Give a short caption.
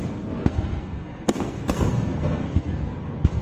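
Aerial fireworks display: shells bursting one after another, dozens of sharp bangs over a continuous low rumble of explosions.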